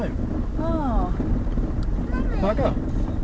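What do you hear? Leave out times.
Steady low rumble of a Mitsubishi 4WD moving slowly along a rough bush track, heard from inside the cabin. A few short spoken exclamations rise over it.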